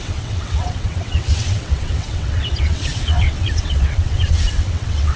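Wind rumbling on the microphone across an open field, with a faint high hiss coming back about every second and a half. A few short, high bird chirps sound about halfway through.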